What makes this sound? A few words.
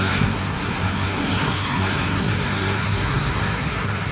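engine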